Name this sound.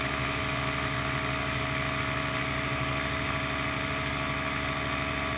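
paramotor engine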